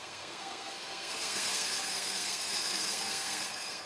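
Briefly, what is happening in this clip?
Tango Explorer diesel express train rolling slowly alongside the platform with its engines running.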